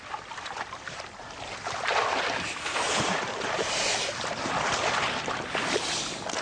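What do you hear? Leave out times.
Shallow muddy water splashing and sloshing as a large African python is wrestled and dragged out of it, in uneven surges.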